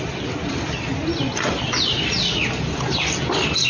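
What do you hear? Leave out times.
Small birds chirping.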